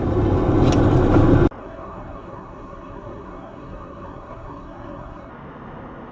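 A loud, dense rushing noise that cuts off abruptly about one and a half seconds in. After it comes the steady road and engine noise of a car driving, as picked up by a dashcam inside the cabin.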